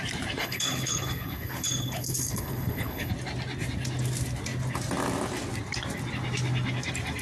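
A small dog panting, with a few light clicks.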